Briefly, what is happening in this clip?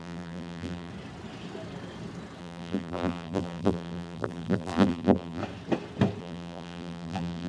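Steady mechanical hum of a generator.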